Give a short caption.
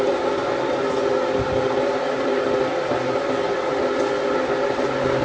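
Steady mechanical drone with constant humming tones, typical of factory machinery running.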